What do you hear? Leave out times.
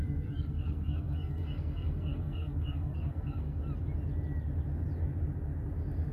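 Steady low engine drone, which the person filming wonders may be a ferry, with a bird breaking in several times with rapid runs of short high calls.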